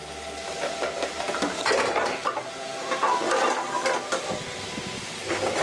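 Nile perch fillets sizzling steadily as they fry in oil, with a dense crackle throughout.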